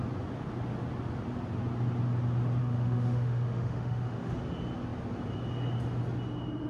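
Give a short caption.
Subway train running at speed, heard from inside the car: a steady rumble of wheels on rail with a low hum that comes and goes.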